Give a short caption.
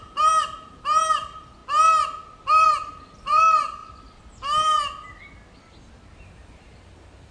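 Indian peafowl (peacock) calling loudly.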